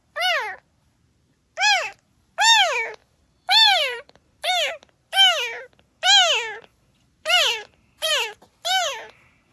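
Very young calico kitten mewing over and over: about ten high-pitched mews, each rising and then falling in pitch.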